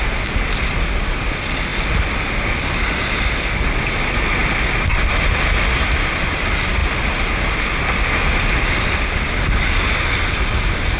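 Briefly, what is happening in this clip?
Wind buffeting the microphone and sea rushing past the hull of a sailboat under way in rough water, a steady rush with a heavy low rumble.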